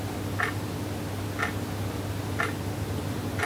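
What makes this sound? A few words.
clock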